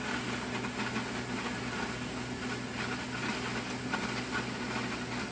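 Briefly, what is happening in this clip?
Oliver 1850 tractor engine running steadily under load, driving an old, worn feed grinder through its PTO shaft as it grinds ear corn into cattle feed. The noise is loud and unbroken, a constant low hum under a dense grinding hiss.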